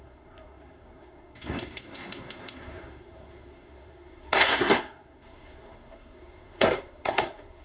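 Gas stove igniter clicking rapidly, about four clicks a second for a second and a half, about a second in. A louder short clatter follows about four seconds in, then two sharp knocks near the end as plastic food containers are set down on a wooden cutting board.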